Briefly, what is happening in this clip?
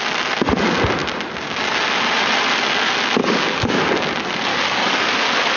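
Aerial fireworks display.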